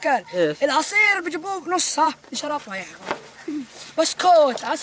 Hebron waste dump, children showing collected metal inside a cave, project trans4m orchestra